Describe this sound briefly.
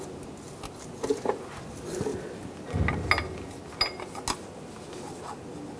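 Steel pry bar clicking and scraping against a water pump and the engine's front cover as the pump is pried loose.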